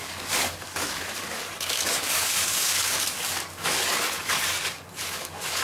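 Butcher's paper and thin plastic meat wrapping rustling and crinkling in the hands as a piece of fillet is unwrapped and the paper crumpled, in uneven bursts that pick up about one and a half seconds in.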